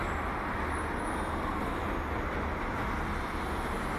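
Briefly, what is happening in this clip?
Steady, even outdoor background rumble with no single event standing out.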